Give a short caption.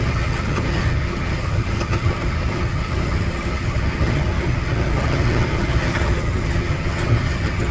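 ATV engine running while riding, its pitch rising and falling with the throttle, over a heavy low rumble.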